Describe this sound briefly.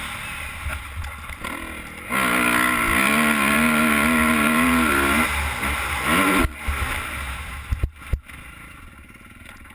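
Motocross dirt bike engine revving hard and shifting up through the gears, the throttle rolled off and opened again over and over. Heard from the helmet-mounted camera, with wind noise throughout.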